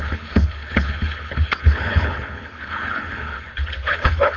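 Low rumble of wind and handling on an action camera mounted on a surfboard, broken by a string of knocks and clunks as the board is tipped over and laid down.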